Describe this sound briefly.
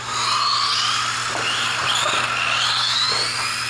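Radio-controlled rally cars racing past, their motors whining with the pitch sweeping up and down as they accelerate and slow, in two passes.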